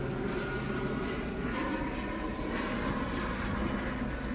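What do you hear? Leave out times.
Police helicopter circling low overhead: a steady drone of rotor and turbine engine, its tone slowly sweeping as it moves around the sky.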